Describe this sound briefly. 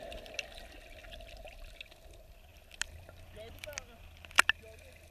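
Underwater sound picked up through an action camera's waterproof housing.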